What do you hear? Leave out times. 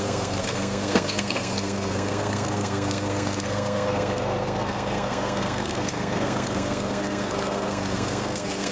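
Troy-Bilt TB360 walk-behind mower engine running steadily while the mower mulches dry leaves, with a few sharp cracks of leaves and twigs hit by the blade.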